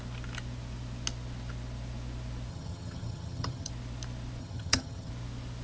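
Small plastic clicks of an SD card being pushed into the card slot of a Lowrance HDS chart plotter, several light clicks with one sharp, louder click about four and a half seconds in, over a steady low hum.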